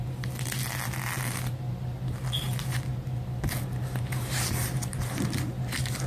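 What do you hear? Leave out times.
Trading cards in rigid plastic top loaders being handled: scattered light clicks and brief rustles as the plastic holders knock and slide against each other and over a cloth surface, with a steady low hum beneath.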